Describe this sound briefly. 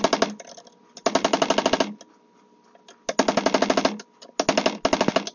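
Pneumatic air hammer firing in about six short bursts of rapid metal-on-metal strikes, driving the old wooden handle out of a ball peen hammer head held in a vise. The handle is stuck fast and resists coming out.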